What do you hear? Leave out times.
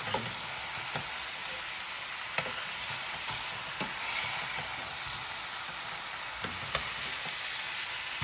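Seasoned chicken pieces sizzling as they brown in hot oil in a stainless steel sauté pan, with scattered clinks and scrapes of a utensil turning them against the pan.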